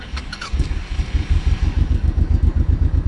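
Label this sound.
motorcycle engine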